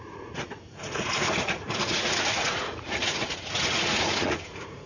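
Plastic bag crinkling and rustling in irregular bursts as it is handled and rummaged through, with a thump near the end.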